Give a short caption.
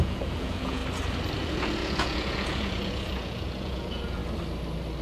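Steady rumbling background noise with a few sharp clicks.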